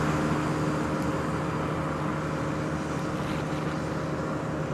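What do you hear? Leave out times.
Steady traffic noise.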